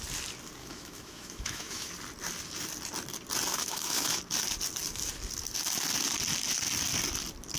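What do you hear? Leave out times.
Bubble wrap and clear plastic packaging crinkling as it is handled and pulled open, in irregular bouts with short lulls.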